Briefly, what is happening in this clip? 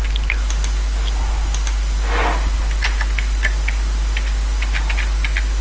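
Computer keyboard typing and mouse clicking in irregular runs of quick clicks, with a few heavier key knocks, over a steady low mains hum.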